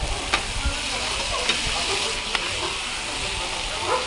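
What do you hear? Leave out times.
Pork offal, bean sprouts and green onions sizzling on a flat-top griddle while being stir-fried, with a steady hiss and several sharp clicks and scrapes of the metal spatulas and tongs against the griddle.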